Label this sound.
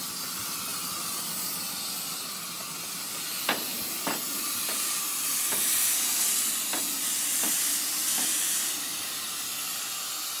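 steam locomotive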